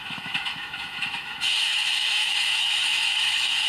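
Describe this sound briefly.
Model diesel locomotive sound decoder playing an idling diesel engine through a small loudspeaker, thin and without any low end, with steady ticking.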